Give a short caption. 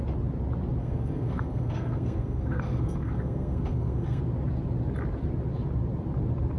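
A steady low background hum, with faint scattered crunches and clicks of a puppy chewing on small marrowbone dog treats.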